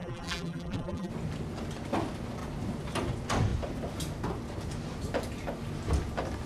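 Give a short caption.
Press photographers' camera shutters clicking at irregular intervals, a dozen or so sharp single clicks, over a steady room hum.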